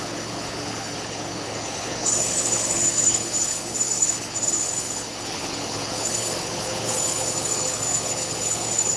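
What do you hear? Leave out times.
Homemade bandsaw mill running steadily, its band blade sawing lengthwise through a huge spruce log, with a high thin whine that comes and goes.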